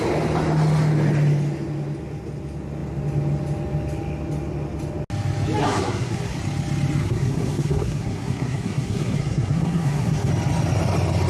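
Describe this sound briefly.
A passenger train rolling past close by, its wheels clattering over the rails.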